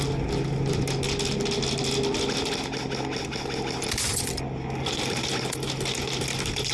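A gun truck's engine running steadily, under many sharp cracks of airsoft gunfire. There is a harsh burst about three and a half seconds in.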